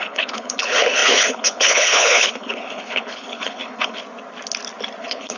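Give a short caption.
A person eating creamy carbonara spaghetti: wet chewing and small mouth clicks, broken by several loud slurps as forkfuls of noodles are sucked in.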